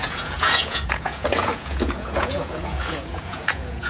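Indistinct voices of people talking, over a low, uneven rumble on the microphone and a few short clicks.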